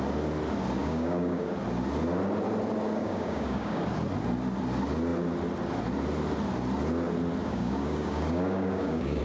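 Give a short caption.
1933 MG J2's supercharged four-cylinder engine running while stationary, blipped repeatedly so its pitch climbs and falls again and again.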